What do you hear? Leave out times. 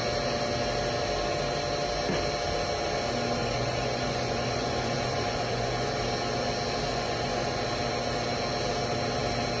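Zumex orange juicer's electric motor humming in two spells.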